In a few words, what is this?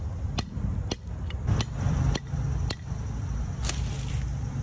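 tool on pot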